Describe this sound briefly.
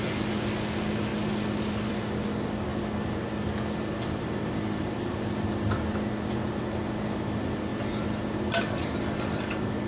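A metal spoon clinks a few times against a stainless steel pot while minced garlic is stirred.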